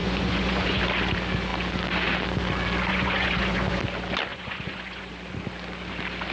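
Worn old film soundtrack: a steady electrical hum and hiss with scattered crackles and a sharp click about two thirds of the way through. Over it, a soft rushing swells and fades every second or so.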